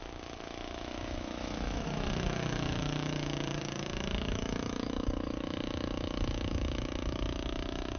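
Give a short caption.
Kolm 65 cc four-stroke engine of a large-scale RC Demoiselle model running in flight.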